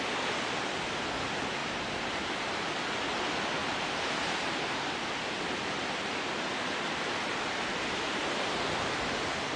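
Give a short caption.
Ocean surf breaking on a shore.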